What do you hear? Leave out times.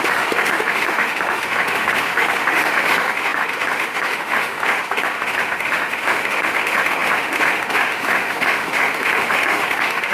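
Audience applauding.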